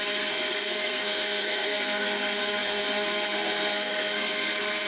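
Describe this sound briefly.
Electric mixer grinder running steadily, blending mango, curd and water into lassi.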